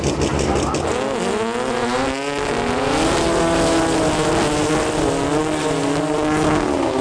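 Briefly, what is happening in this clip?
Toyota Starlet drag cars making hard passes down the strip, one after another. Their engines rev up in repeated rising sweeps, dropping back at each gear shift and climbing again.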